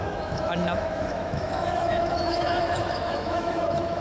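Basketball being bounced on a hardwood indoor court during live play, with the sounds of players moving, in a large hall.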